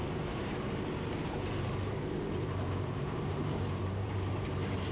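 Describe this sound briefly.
John Deere 4066M tractor's diesel engine running steadily under load, driving a Fieldmaster GM180BB flail mulcher that is shredding gorse.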